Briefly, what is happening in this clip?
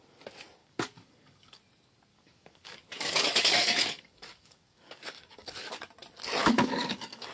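A wooden footstool being set down and scraped across stone patio slabs.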